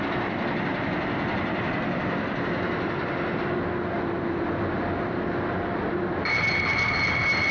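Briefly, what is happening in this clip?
Heavy construction machinery working in a tunnel under construction: a loud, steady mechanical din echoing off the tunnel walls.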